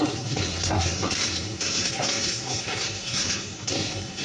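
Wooden spatula stirring and scraping chopped onion and cabbage around a frying pan as they sauté, a quick run of irregular scrapes and light taps.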